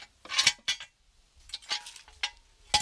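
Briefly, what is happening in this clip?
Steel trolley jack being handled and pulled out from under a car.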